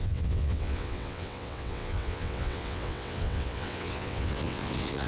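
Sea waves breaking and washing against shore rocks, with wind buffeting the microphone.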